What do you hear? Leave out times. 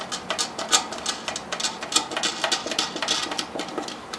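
Quick small metallic clicks and rattles of a lock washer and nut being fitted onto a machine screw inside a project box and tightened down.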